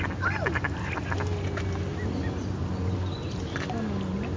Whiteknights Lake, Reading, UK - The public welcoming the arrival of six beautiful cygnets
This is the sound of six cygnets, recently born to a pair of swans whose nest is up in the top lake. Their tiny sounds and beautiful little fluffy bodies hold huge appeal for everyone who is excited about the arrival of spring. Many people were taking photos of the swans and stopping to admire the little family. Recorded with a pair of Naiant X-X microphones.